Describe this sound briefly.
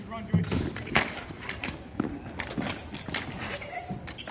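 Ball hockey play: scattered sharp clacks and knocks of sticks hitting the ball and each other, irregular and at no steady rhythm, with scattered voices and shouts from players and onlookers.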